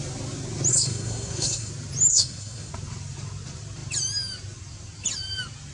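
Baby monkey crying: three short, high squeaks falling in pitch, then two longer falling cries, over a steady low hum.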